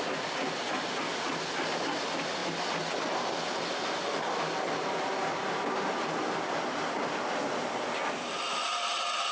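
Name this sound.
train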